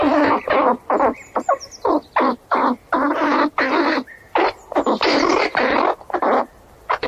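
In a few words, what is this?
squirrel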